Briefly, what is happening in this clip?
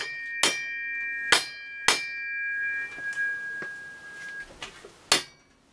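Sharp metallic knocks as a Holden Commodore tailshaft is tapped to seat its new centre bearing fully: about ten strikes in two groups.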